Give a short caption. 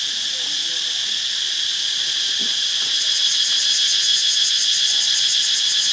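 Steady, high-pitched chorus of insects with a fast pulsing buzz.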